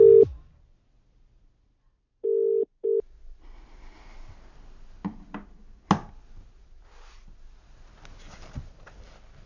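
Mobile phone on speaker playing the British ringing tone of an outgoing call: one double ring right at the start, then another about two and a half seconds in that is cut short, as the call goes unanswered. After that comes a faint street background with a few clicks and one sharp knock about five and a half seconds in.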